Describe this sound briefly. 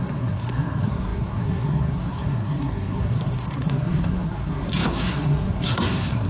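Kitchen knife knocking on a bamboo cutting board as spinach leaves are sliced.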